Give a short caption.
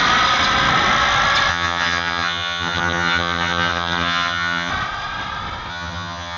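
Toy quadcopter's four motors and propellers buzzing in flight, the pitch wavering up and down as the throttle changes and fading as it flies farther away. A low wind rumble sits under it.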